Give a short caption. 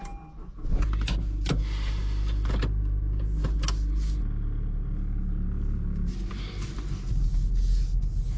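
Car driving, heard from inside the cabin: a steady low engine and road rumble with scattered clicks and knocks.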